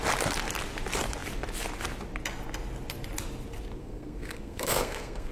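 Disposable plastic piping bag crinkling and rustling as it is handled, with scattered light crackles and a louder rustle about four and a half seconds in.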